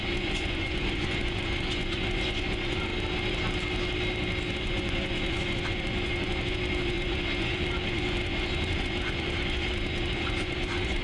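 Cabin noise inside a taxiing Boeing 767-300ER: the jet engines and cabin air system make a steady loud drone with a constant low hum and a thin high whine.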